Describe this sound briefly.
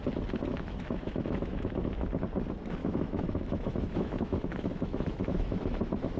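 Riding noise from a moving bicycle: wind rushing over the camera's microphone, mixed with a dense crackle and rattle from the bike and its tyres on the path.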